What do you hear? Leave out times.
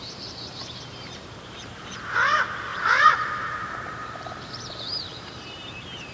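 Woodland birdsong: many small birds chirping and trilling.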